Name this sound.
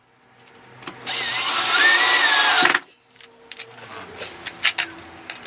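cordless drill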